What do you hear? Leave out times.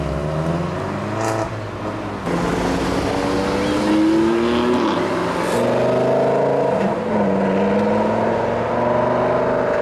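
Performance car engines revving hard as the cars pull away one after another, each rising in pitch through the gears.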